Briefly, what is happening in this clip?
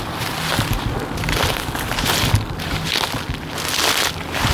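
Footsteps rustling and crunching through dry grass and brush, in uneven steps.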